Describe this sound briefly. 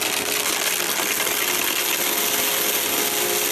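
Bagged Riccar upright vacuum cleaner running steadily over carpet, with a steady motor whine and hiss.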